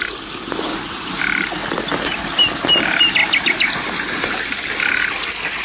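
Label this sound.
animal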